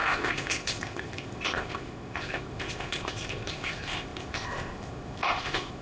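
Crinkly plastic packaging and small cosmetic items handled and rummaged through. Scattered light clicks and rustles, with one sharper click about five seconds in.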